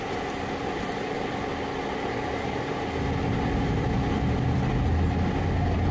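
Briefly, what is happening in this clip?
Car engine and road noise heard from inside the cabin of a slowly moving car.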